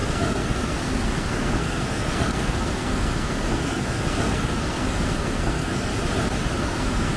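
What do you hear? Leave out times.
Ocean surf breaking and washing over rocky lava shoreline, a steady deep rush of water whose level jumps up or down abruptly several times.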